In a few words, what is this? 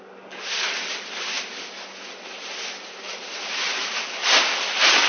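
clothing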